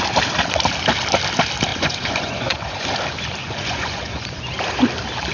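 Shallow lake water splashing around a wading person and a paddling pug: a run of small splashes and drips, with one sharper splash about two and a half seconds in, then quieter lapping.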